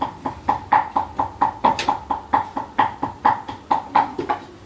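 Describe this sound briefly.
Clicks and knocks of the plastic and metal parts of an HP LaserJet Pro MFP M26a printer being handled and worked with a screwdriver during disassembly, with stretches of fast, even ticking.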